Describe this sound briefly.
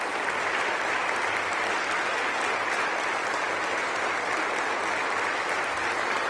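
Audience applauding steadily for the full length.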